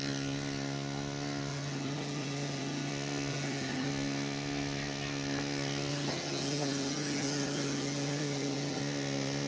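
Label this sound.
model airplane engine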